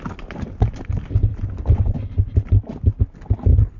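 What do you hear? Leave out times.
Horse's hooves clip-clopping along a trail, many short sharp strikes in an uneven rhythm. Low bumps run underneath them.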